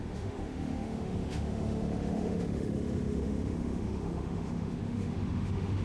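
Motor vehicle engine running with road noise while travelling along a street. The engine note grows a little louder about two seconds in.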